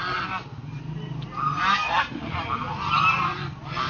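A flock of domestic geese honking, with several separate honks from different birds as they walk.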